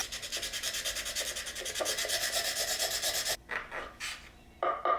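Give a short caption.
Makita trim router switched on, spinning up quickly to a steady high whine while it cuts into a small hardwood block.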